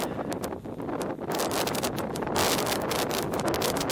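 Wind blowing across the camera's microphone, a steady rush that eases briefly about a second in.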